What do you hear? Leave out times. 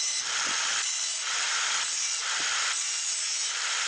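Corded angle grinder grinding lightly into spot welds on a steel car core support, a loud steady grinding hiss.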